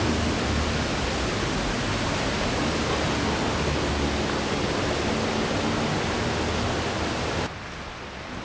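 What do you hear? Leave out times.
Creek water rushing over rocks, a loud, steady hiss.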